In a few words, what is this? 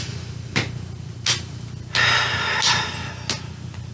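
hand pats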